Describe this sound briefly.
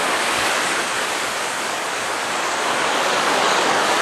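Sea surf washing against a concrete breakwater.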